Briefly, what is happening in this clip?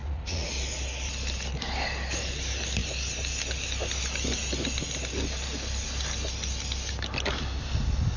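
Aerosol can of spray primer hissing in bursts.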